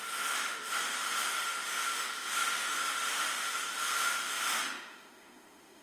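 Vertical blind being drawn closed by hand, its slat carriers sliding along the headrail: a rushing hiss that swells in a few strokes, with a thin steady whine underneath, stopping suddenly about four and a half seconds in.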